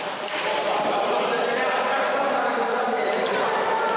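Table tennis rally: the ball knocking off bats and table, with more ball knocks from other tables echoing in a large hall.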